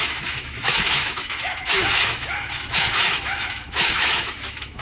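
Trampoline bouncing: someone lands on the mat about once a second, six bounces in a steady rhythm, each a sudden crash of mat and springs that fades before the next.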